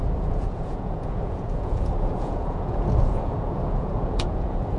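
Steady low rumble of road, tyre and engine noise inside the cabin of a moving 2009 Range Rover 3.6 TDV8, with one sharp click about four seconds in.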